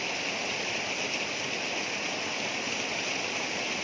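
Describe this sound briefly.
Spring-fed mountain stream rushing and splashing over mossy rocks in a small cascade.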